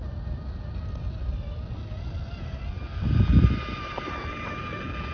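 Traxxas TRX-4 RC crawler's Hobbywing Fusion Pro brushless motor and geared drivetrain whining as it crawls, the whine growing louder in the second half. A steady low rumble runs underneath, with a brief low thump about three seconds in.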